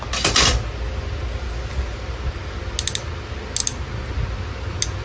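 A 3/8-inch drive click-type torque wrench being handled: one loud sharp clack about half a second in, then a few light metallic clicks spaced about a second apart.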